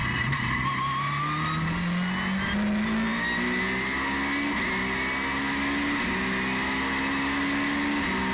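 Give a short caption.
Ferrari 458 GT2's V8 race engine heard from inside the cockpit. The revs fall as the car slows for a corner.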